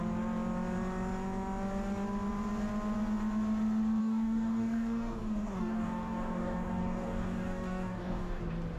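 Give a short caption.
Race car engine heard from inside the cabin, running hard at high revs.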